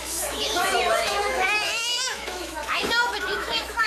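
Small children's voices, babbling and squealing, mixed with adults talking, with a long high, wavering child's cry or squeal about one and a half seconds in.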